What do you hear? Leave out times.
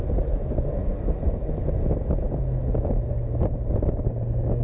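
Race car engine heard from inside the cockpit at speed, running hard with its revs climbing and falling back several times as the car is driven around the circuit.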